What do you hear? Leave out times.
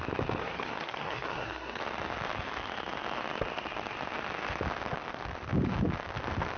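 Daytime aerial fireworks: a dense, continuous crackling from crackling stars.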